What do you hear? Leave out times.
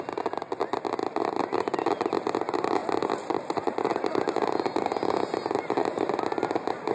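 Fireworks finale going off in quick succession: a dense, continuous crackling and popping.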